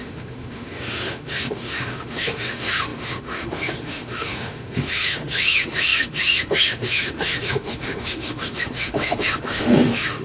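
Hands rubbing and smoothing fabric down over a wooden guitar body: a run of quick, faint swishing strokes, a few a second.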